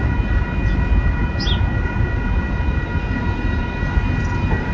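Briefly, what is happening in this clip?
Freight train cars rolling slowly past: a steady low rumble with scattered wheel clicks and short squeaks, and a few steady high-pitched tones held throughout.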